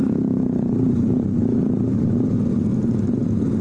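Motorcycle engine running steadily at low speed, with other motorcycles around it.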